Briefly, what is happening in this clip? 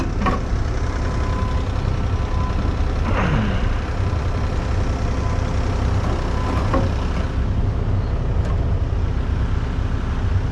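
Heavy equipment diesel engine running steadily, with scattered metal clanks and knocks.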